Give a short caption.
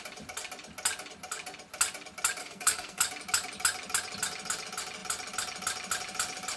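Small kerosene-fuelled four-stroke hot-bulb model engine running.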